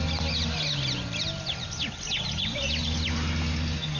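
Many small birds chirping rapidly in short, falling chirps, like a flock calling together. Under it runs a low motor hum that drops in pitch about a second in, rises again in the middle, and drops once more near the end.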